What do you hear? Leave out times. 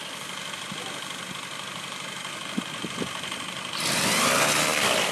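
VPM M16 gyroplane's engine and pusher propeller idling as the aircraft taxis.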